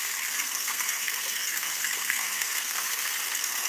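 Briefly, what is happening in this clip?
Small garden-pond waterfall splashing and trickling steadily over rocks into the pond.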